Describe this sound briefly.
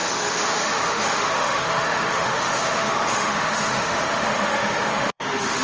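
Pulley-type steel wire drawing machines running.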